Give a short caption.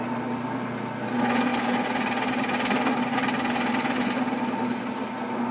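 Benchtop drill press motor running with a steady hum.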